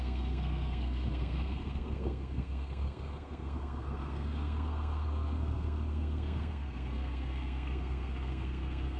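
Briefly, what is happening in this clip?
1990 International medium-duty flatbed truck's engine running steadily.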